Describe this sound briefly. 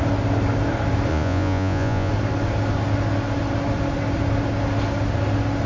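Steady low mechanical hum with a constant tone and no change throughout.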